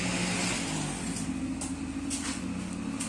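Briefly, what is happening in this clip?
A 2008 Toyota Yaris's engine running at low speed as the car is manoeuvred.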